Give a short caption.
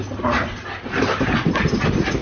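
A dog scrambling about on a bare plywood floor.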